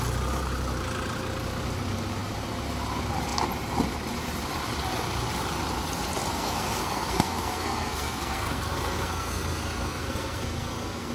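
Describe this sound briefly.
Engines of Mahindra Thar and MM540 jeeps running steadily as they pull away.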